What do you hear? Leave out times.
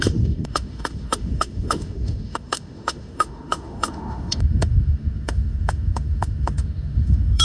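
Knife batoned through firewood with a piece of firewood as the striker, splitting kindling.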